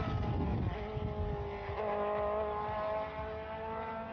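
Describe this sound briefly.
Racing car engine at full throttle accelerating hard up the hill.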